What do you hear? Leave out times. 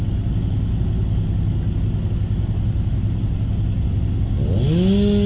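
A large engine running steadily at a low, even pitch.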